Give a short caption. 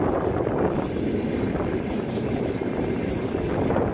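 Rail tank cars of a freight train rolling past close by: a steady rumble and rattle of steel wheels on the rails.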